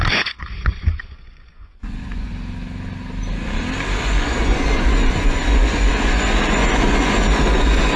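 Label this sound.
motorcycle engine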